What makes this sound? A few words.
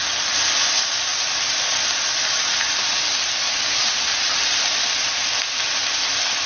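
frying vegetables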